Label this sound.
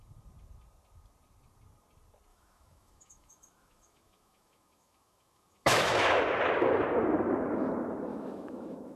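rifle shot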